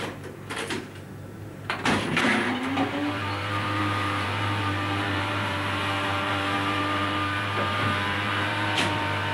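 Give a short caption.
Jackson Vending hot-drinks machine: a few clicks at the coin and selection panel.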